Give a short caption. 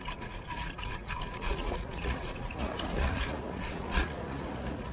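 Road bike coasting fast downhill on asphalt.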